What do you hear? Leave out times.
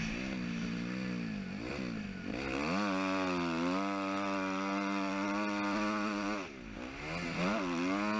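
Dirt bike engine heard on board, revving up and falling back again and again as the throttle is worked and gears change around a motocross track.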